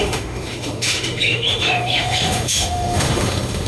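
Wings of small aviary birds flapping in short flurries, with two brief, steady calls near the middle.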